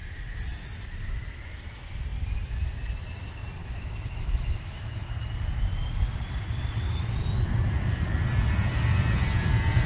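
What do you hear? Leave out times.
The four Honeywell LF507 turbofans of an Avro RJ100 spooling up to take-off power.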